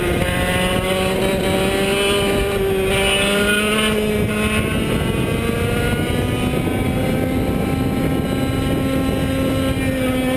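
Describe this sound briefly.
Onboard sound of a 100cc Arisco two-stroke kart engine running hard at high revs.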